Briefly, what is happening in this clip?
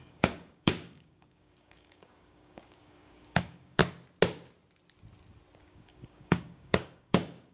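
Hammer driving nails into asphalt roofing shingles.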